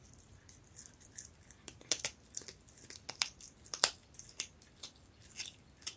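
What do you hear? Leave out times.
Domestic tabby cat chewing a raw goose neck, a string of irregular sharp wet clicks and crunches close to the microphone.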